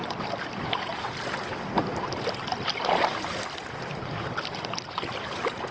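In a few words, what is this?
kayak paddling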